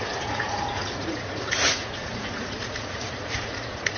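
Hot oil bubbling and crackling in an electric deep fryer around a basket of hushpuppy-battered chicken wings, a steady hiss with a brief louder burst about two seconds in.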